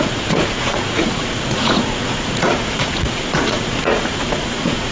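Silicone spatula stirring dry flour in a stainless steel bowl: faint, irregular taps and short scrapes against the metal.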